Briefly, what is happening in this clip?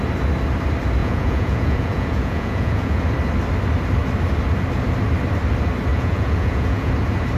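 Ship's engine-room machinery running: a loud, steady drone with a heavy low rumble and a thin constant whine over it, unchanging throughout.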